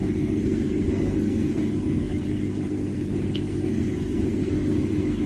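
Extractor fan running with a steady low hum.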